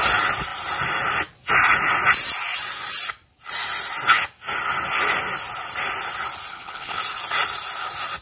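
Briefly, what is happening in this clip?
Compressed air blowing through the ports of a Honda GL1500 Goldwing carburetor.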